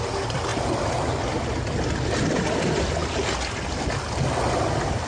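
Small waves lapping and washing against a rocky shoreline, an uneven rushing that swells and falls back every second or two.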